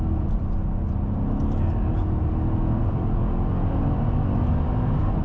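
Mercedes-AMG E63's twin-turbo V8 running under load, heard from inside the cabin: a steady engine drone with small shifts in pitch.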